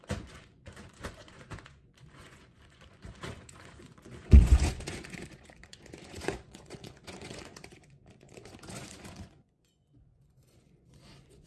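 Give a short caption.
Plastic zip-top bag crinkling and rustling as it is handled and pressed flat over sliced cucumbers and pickling seasoning.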